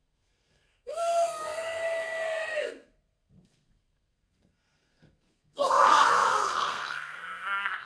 Male Screams
Own personal scream I did for my movie Rain Machine
It's magical to add secretly your own voice to an actor
agony, crazy, fall, falling, fear, pain, screak, scream, squeal, torment, yell